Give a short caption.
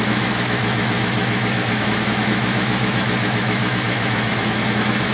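Rally car's engine idling steadily, heard from inside the cabin with the car standing still.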